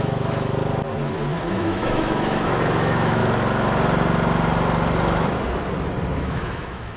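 Riding lawn tractor's engine running as the tractor is driven along, its sound fading away near the end.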